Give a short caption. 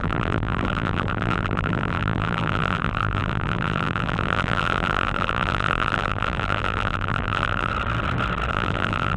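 Race car engine running hard, heard loud from inside the cockpit, its pitch stepping up and down as the driver works the throttle around a dirt track.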